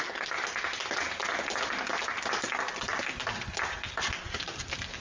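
Spectators applauding the end of a game: many separate hand claps in an irregular patter.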